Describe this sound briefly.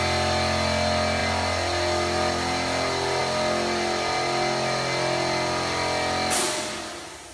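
Air compressor running under load with a steady hiss of compressed air from the paint spray gun.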